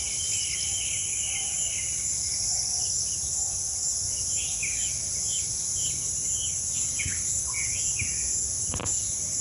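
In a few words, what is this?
insects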